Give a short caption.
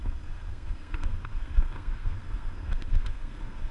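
Mountain bike riding over a dirt forest trail: wind buffets the camera microphone in a constant fluctuating rumble, with scattered sharp clicks and rattles from the bike as it rolls over the ground.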